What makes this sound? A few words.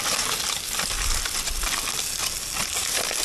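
grilling steak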